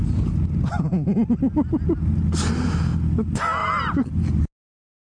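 Sportbike engines running at low speed, with a short burst of noise about two and a half seconds in as the motorcycle ahead goes down on its side, then a man crying out. The sound cuts off abruptly near the end.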